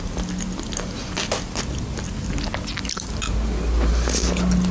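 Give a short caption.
Close-miked eating sounds: a person chewing a mouthful of olivier salad, with soft wet mouth clicks.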